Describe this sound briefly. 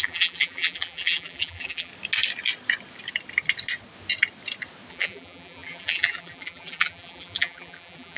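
Scattered small clicks and taps of a screwdriver against the plastic parts of a TrackMaster toy engine being worked on by hand.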